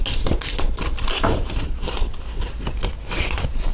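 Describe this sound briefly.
Tarot cards being shuffled and handled.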